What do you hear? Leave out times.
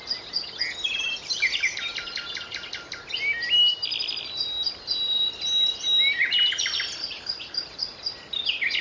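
Many small songbirds chirping and singing at once, with overlapping chirps and quick rattling trills.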